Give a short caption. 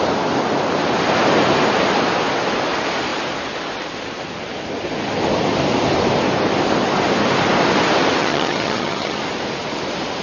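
Small waves washing onto a sandy beach.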